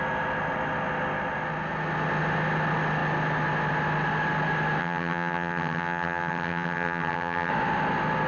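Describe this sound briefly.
Diesel-engined mobile rice huller running steadily while milling paddy, a loud, even mechanical drone with a constant whine on top.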